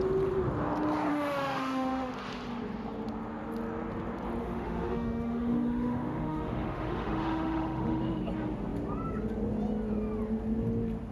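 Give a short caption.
Audi car engines running close by on an autocross course.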